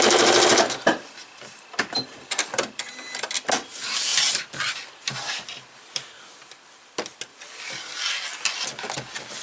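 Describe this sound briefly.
Electric sewing machine stitching fabric.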